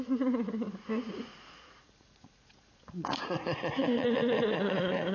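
A baby's wordless vocalizing: babbling at first, then after a short pause a longer, louder, raspy stretch of voice lasting about two and a half seconds.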